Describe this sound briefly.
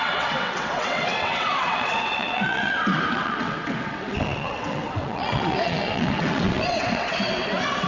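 A soccer ball being kicked and bouncing on a gym's hardwood floor, with thuds throughout, under children and spectators calling out in a large gym hall.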